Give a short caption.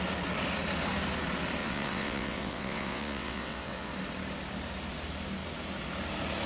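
Engines of several small race cars running steadily as they lap a dirt oval, the sound rising and falling a little as the pack goes around.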